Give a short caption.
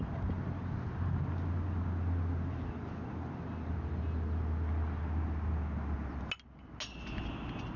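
Sharp single cracks of baseball batting practice.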